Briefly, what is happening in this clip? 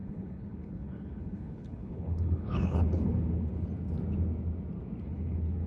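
Steady low rumble of a Shinkansen bullet train, heard from inside the passenger cabin.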